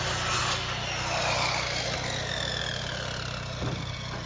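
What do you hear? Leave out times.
Cordless drill driving screws into the deck lumber in several bursts.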